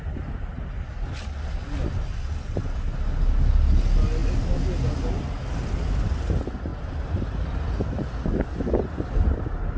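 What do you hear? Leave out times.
Steady low rumble of a moving car, with wind buffeting the microphone.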